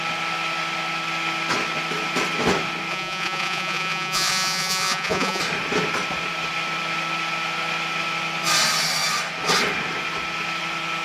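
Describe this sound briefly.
A homemade belt-driven firewood circular saw, with a 600 mm blade and a 4 kW motor, runs with a steady hum.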